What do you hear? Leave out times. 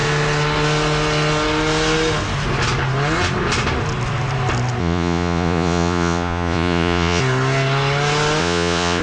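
Mercedes CLA45 AMG race car heard from inside at racing speed.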